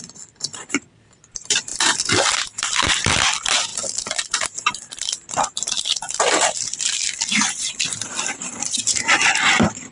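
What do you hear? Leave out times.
Cardboard shipping box and its packing tape being torn open by hand.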